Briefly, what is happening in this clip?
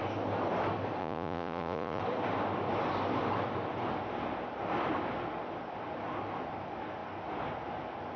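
Kobe City Subway 6000 series train running, heard from inside the car: a steady rumble of wheels on rail with occasional clicks over rail joints.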